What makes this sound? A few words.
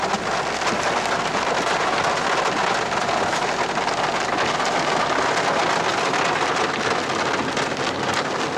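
rain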